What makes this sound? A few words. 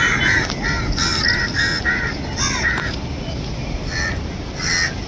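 crow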